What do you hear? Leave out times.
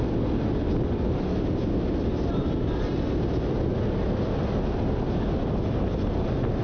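Motorcycle riding at road speed: a steady mix of engine and road noise, with wind rushing over the microphone.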